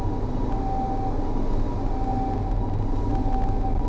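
Steady road and engine rumble heard from inside a moving car, with a Japanese ambulance's two-tone siren close behind, alternating between a high and a low note about every two-thirds of a second. The rumble is the loudest sound.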